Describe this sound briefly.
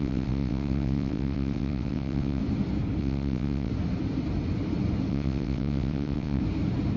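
Steady cabin noise inside an Airbus A320-200 descending on approach to land: an even, deep rumble of engines and rushing air with no distinct events.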